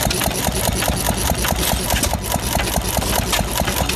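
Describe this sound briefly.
Vintage hit-and-miss stationary gas engines running.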